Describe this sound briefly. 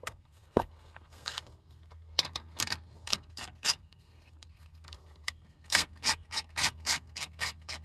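Hand ratchet clicking in quick runs as it tightens the clamp bolt on a semi truck's air brake chamber, mixed with metal rubbing and scraping.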